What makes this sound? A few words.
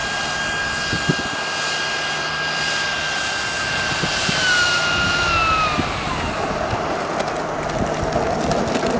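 ducted fan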